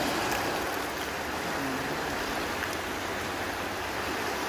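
Steady rushing of a fast-flowing, silty river running over rocks.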